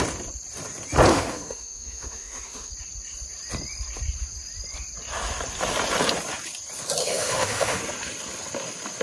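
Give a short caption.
Insects droning steadily at a high pitch, with scattered knocks and stretches of rustling.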